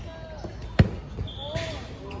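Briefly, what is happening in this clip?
Dodgeballs smacking against players and the hard court during play: several sharp hits.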